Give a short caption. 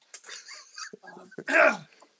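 A man coughing and clearing his throat in short, broken fits.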